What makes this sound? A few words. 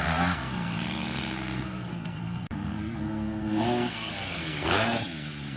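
dirt bike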